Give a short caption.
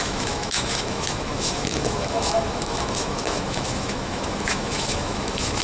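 Scissors cutting paper in a run of short, irregular snips, with the rustle of the sheet being handled.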